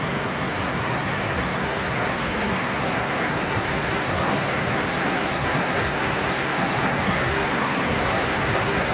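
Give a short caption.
Steady rain falling on a roof and trees: an even hiss with no separate drops standing out.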